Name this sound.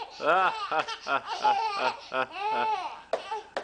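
baby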